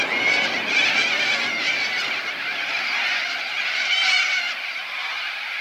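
A dense chorus of high, chirping animal calls, growing quieter over the last second or so.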